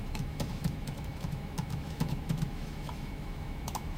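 Typing on a tablet's touchscreen keyboard: faint, irregular taps and key clicks, a dozen or so spread unevenly.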